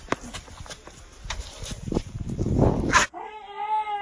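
Scuffing footsteps and knocks with wind and handling noise on the microphone as people run across grass, swelling just before a sudden cut. After the cut, a long held vocal cry at a steady pitch begins.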